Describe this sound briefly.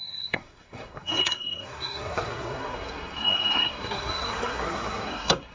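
Burglar alarm keypad beeping as its buttons are pressed.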